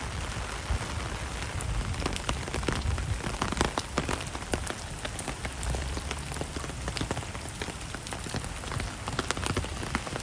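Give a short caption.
Steady rain falling, an even hiss dotted with many separate close drop hits.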